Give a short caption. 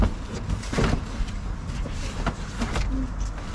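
Irregular knocks, bumps and rustling as a padded window storage bag is pushed into place against a campervan's rear side window, with a person stepping and shifting about on the van's load floor.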